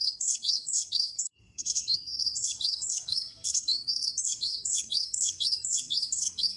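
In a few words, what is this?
tit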